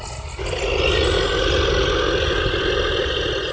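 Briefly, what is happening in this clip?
A long, deep rumbling growl of a large creature, as of a dragon.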